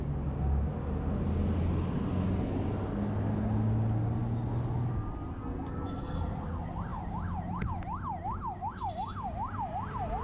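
Road traffic and a running vehicle engine, then about six seconds in an emergency vehicle's siren starts up, sweeping quickly up and down about two and a half times a second.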